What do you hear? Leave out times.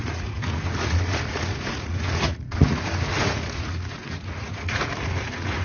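A thin black plastic poly mailer bag crinkling and rustling as hands rip it open and pull out clothes in clear plastic wrapping, with a steady low hum underneath.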